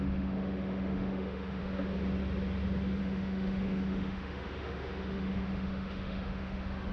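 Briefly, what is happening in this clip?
Diesel engine of heavy logging equipment running steadily.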